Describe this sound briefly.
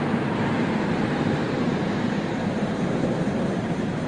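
Diesel engines of large Komatsu mining haul trucks running as the trucks drive past, a dense steady rumble.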